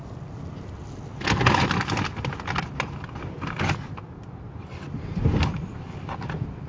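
Bag of popcorn being handled, rustling and crinkling in several short bursts, the biggest about a second in, with a few light clicks.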